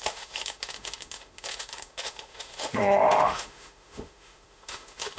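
Stiff plastic ham packaging being pried at and flexed, giving rapid clicks and crackles. A short hummed voice sound of effort about three seconds in, then a few scattered clicks.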